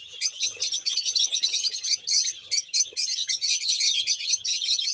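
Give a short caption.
A flock of peach-faced lovebirds chattering: dense, rapid, high-pitched chirps overlapping without pause, swelling and easing in waves.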